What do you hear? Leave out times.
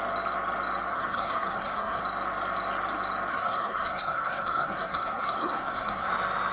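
Elliott Victoria horizontal milling machine running under power feed, its arbor-mounted disc cutter cutting steadily through an aluminium block.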